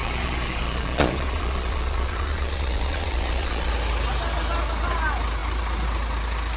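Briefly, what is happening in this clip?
Hino truck's diesel engine idling close by, a steady low rumble.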